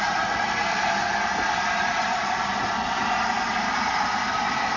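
Steam locomotive slowly pulling away from a platform, heard as a steady hiss with no distinct exhaust beats.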